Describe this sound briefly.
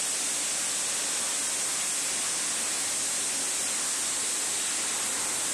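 Woodtech MB 1400 R4 rotation brush sanding machine running: a loud, steady hiss with a bright high edge from its spinning brush heads.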